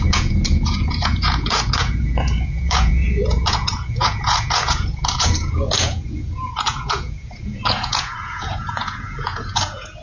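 Small screwdriver turning out the belt-clip screws on the back of a Baofeng BF-T1 handheld radio, with plastic parts handled as the clip comes off: light irregular clicks and scrapes, thinning out near the end.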